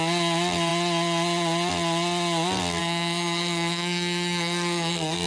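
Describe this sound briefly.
Two-stroke chainsaw idling.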